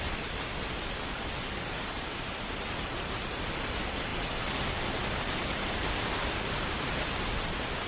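Steady, fairly loud hiss of background noise on the recording, even and unbroken, with no other sound over it.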